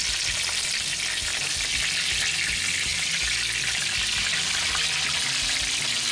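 Egg-battered zander fillets sizzling in hot oil in a cast-iron skillet as they are turned over with wooden spatulas; a steady, dense frying hiss.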